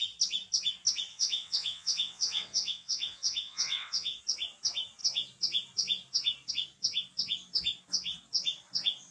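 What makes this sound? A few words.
bird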